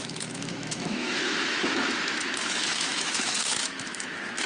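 Preheated Ninja Foodi Grill's fan running with a steady rushing noise once the lid is lifted about a second in, with a couple of sharp clicks as the lid and foil-wrapped package are handled.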